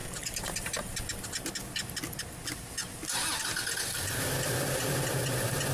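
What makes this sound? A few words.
car engine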